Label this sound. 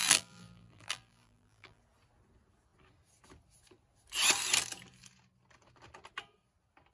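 impact wrench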